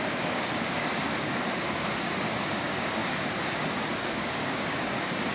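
Steady rush of a tiered mountain waterfall, heard close by as an even, unbroken hiss of falling water.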